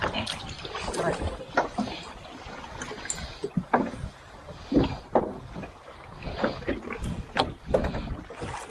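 Wind buffeting the microphone and choppy waves slapping against the hull of a small boat, with irregular knocks and splashes throughout.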